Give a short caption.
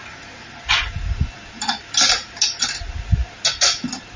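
Irregular light metal clicks, taps and scrapes from hand-assembling a steel rack frame, as a bolt is fitted and turned into the frame leg and the parts knock against each other and the board.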